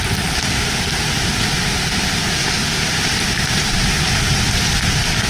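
Waterfall water rushing over rocks: a steady rush with small scattered splashes, a little louder from about three and a half seconds in.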